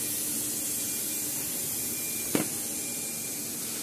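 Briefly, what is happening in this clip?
Steady high hiss with a low electrical hum from the machinery around a CNC router.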